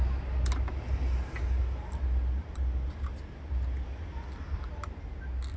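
Irregular light clicks from copper magnet wire being pressed along a transformer bobbin by hand, closing gaps between turns, over a low steady rumble.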